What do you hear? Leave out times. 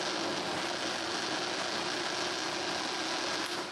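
Countertop blender motor running steadily as it purees roasted pumpkin and chicken stock into a smooth soup.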